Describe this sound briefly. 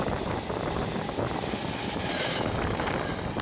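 A freight train's wagons rolling past close by, wheels rumbling and clattering on the rails in a steady, loud run, with wind rumbling on the microphone.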